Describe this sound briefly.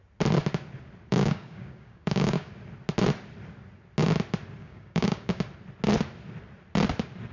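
Daytime aerial fireworks shells bursting in a run of sharp bangs, each trailing off in an echo. A few spaced bangs come first.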